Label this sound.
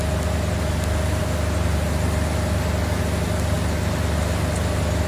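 background noise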